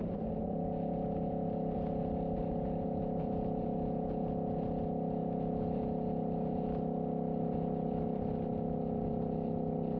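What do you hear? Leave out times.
Motorcycle engine running at cruising speed as a steady drone.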